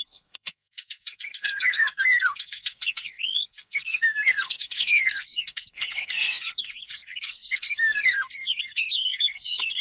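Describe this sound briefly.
Recorded songs of Eurasian golden orioles mixed with small Sylvia warblers ('fig birds'), played as a hunting lure call: dense chirping and warbling phrases with short breaks between them, and two stretches of rapid, even ticking.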